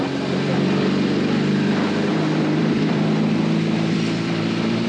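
Heavy touring motorcycle's engine running steadily at low road speed, its hum holding one pitch, under an even hiss of wind and road noise.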